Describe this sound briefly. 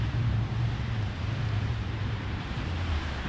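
Wind buffeting the microphone over the steady noise of open sea water around a boat.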